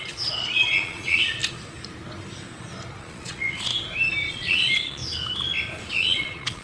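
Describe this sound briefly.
A bird singing: two bouts of quick, high chirping phrases.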